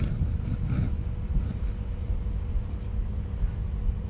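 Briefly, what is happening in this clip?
Wind buffeting the microphone as a steady low rumble.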